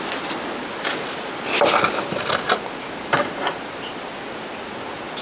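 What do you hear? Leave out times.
Scattered light knocks, clicks and rustling of handling.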